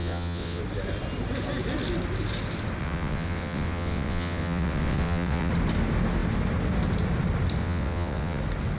義仁社區公園, Taishan Dist. - In community park
In community park, A group of people playing chess, traffic sound
Zoom H4n + Rode NT4
Taishan District, New Taipei City, Taiwan, 8 July 2012